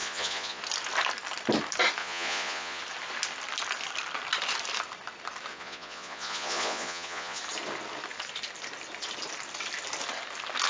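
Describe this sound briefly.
Wine-soaked toilet tissue crackling and rustling against skin as it is handled and breaks apart, with a wet, sizzling patter of dripping liquid.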